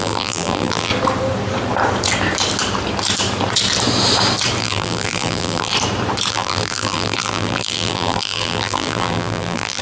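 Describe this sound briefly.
Close-miked mouth sounds of a person biting and chewing paneer momos: a continuous run of short, wet smacks and clicks.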